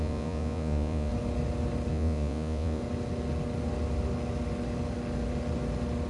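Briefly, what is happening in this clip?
Dremel rotary tool's small motor running at a steady high speed with a felt polishing tip fitted, while an agate is held against the tip for cerium oxide polishing.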